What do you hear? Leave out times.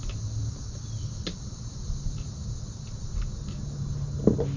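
Steady high-pitched insect chorus of crickets over a low hum, with scattered small clicks and taps as a clamp meter's battery compartment and battery are handled.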